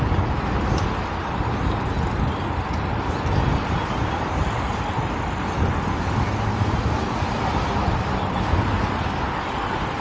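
Steady city ambience dominated by the low hum of road traffic.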